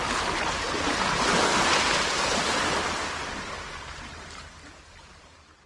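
Sea surf washing against shoreline rocks, a steady rushing hiss that fades away over the last few seconds to silence.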